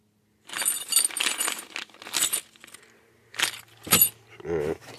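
Small plastic zip bags of bolts and screws being handled, the plastic crinkling and the metal hardware clinking inside, in two bouts.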